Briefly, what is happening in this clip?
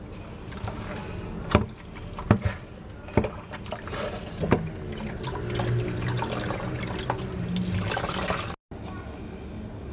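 Grated coconut in a cloth bag squeezed by hand, coconut milk trickling and splashing into a plastic bowl of water.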